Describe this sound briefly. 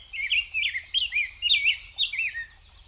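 Rose-breasted grosbeak singing, from a recording played over a video call: two bouts of quick, robin-like warbled phrases.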